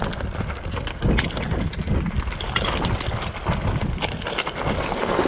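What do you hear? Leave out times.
Mountain bike rolling down a loose, rocky trail: tyres crunching and clattering over shale scree, with many sharp knocks and rattles from the bike, and a low wind rumble on the microphone.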